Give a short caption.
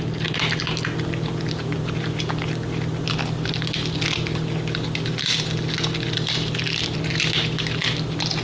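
Pembroke Welsh Corgi chewing a dehydrated duck foot.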